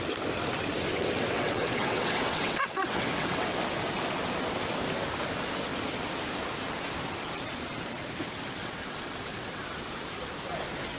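Steady rush of flowing spring water, fading a little over the second half, with a brief cry from a voice about two and a half seconds in.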